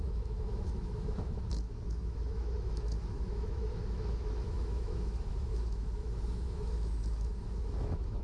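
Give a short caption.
Wind buffeting a GoPro's microphone on a racing bicycle at speed, with steady road and tyre rumble and scattered sharp clicks.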